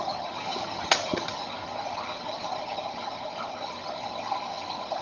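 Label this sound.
clicks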